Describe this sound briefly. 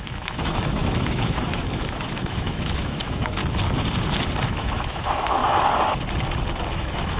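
Wind buffeting the microphone of a camera on a mountain bike riding fast on singletrack, a heavy rumble with scattered clicks and rattles from the hardtail bike on the rough trail.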